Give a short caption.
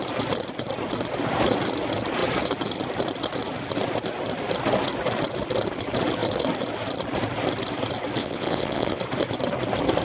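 Steady wind and road noise picked up by a camera mounted on a road bicycle riding at speed, with rattling from the bike and mount over the road surface. A faint steady high tone runs underneath.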